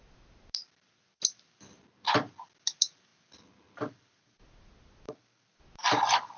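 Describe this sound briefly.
Several sharp, irregular clicks at a computer, made while the shared slides of a video call are being brought back up.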